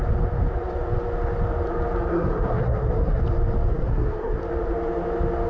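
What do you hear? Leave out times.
Motorcycle engine running at a steady cruise.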